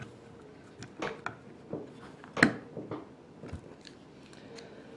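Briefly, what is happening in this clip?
Small steel parts of a Marlin 39A's trigger and lever assembly and a screwdriver clicking and clinking as its screws are snugged down and the parts handled: irregular light taps and clicks.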